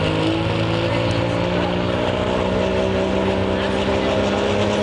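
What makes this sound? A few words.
diesel truck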